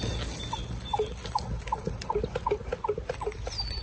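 A faint run of short pitched animal calls, about three or four a second, with a thin falling whistle near the start and another near the end.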